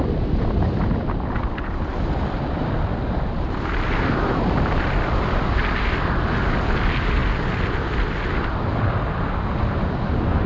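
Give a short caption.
Airflow from paraglider flight rushing over the camera microphone.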